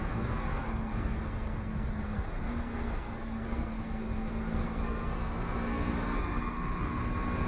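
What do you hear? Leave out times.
BMW G 310 GS's 313 cc single-cylinder engine running at highway cruising speed, with heavy wind rush on the microphone.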